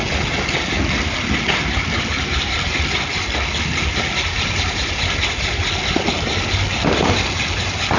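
Ground-spinning firework whirling and spraying sparks: a steady hiss with fine crackling ticks running through it.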